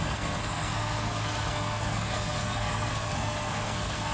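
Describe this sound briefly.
Claas Lexion 570C combine harvester running while harvesting maize: a steady drone of the diesel engine and threshing machinery.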